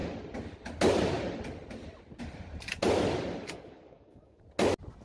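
Century Arms Micro Draco AK pistol (7.62×39) firing single shots in an indoor range. Loud reports come about a second in, about three seconds in and near the end, each trailing a long echoing decay, with fainter shots in between.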